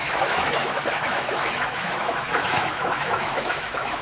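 Feet wading through shallow floodwater, with continuous sloshing and splashing.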